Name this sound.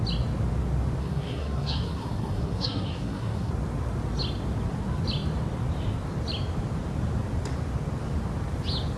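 bird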